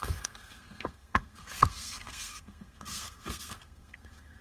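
A paperback book and its clear plastic and tissue wrapping being handled and opened: rubbing and rustling, with a few sharp taps and clicks as the cover and pages are moved.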